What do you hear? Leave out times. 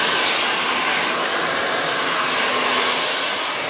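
Hand-held hair dryer running steadily on short hair as the roots are lifted for volume.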